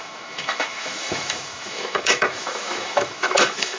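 Small screws and a screwdriver clicking and tapping against the metal fan bracket and chassis of a Mac Pro as the fan module's screws are put back in: a few light ticks, then three sharp clicks in the second half.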